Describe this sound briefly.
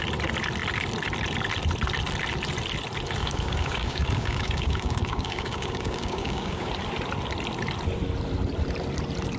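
Battered whiting fillets deep-frying in a pot of hot oil.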